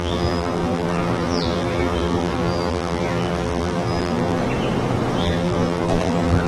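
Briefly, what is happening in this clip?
Outdoor ambience at the beehives: a steady hiss with a faint low hum of honeybees, and short bird chirps scattered throughout.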